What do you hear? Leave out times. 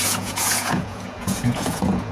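Cardboard phone box being handled and opened by hand.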